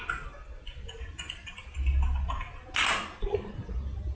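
Computer keyboard keys being typed in a quick run of light clicks, then one louder, sharper keystroke about three seconds in as the password is entered.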